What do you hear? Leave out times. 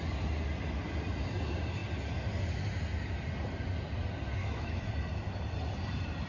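Freight train's double-stack intermodal well cars rolling past.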